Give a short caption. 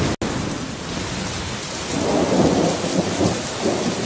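Steady rain with rolling thunder.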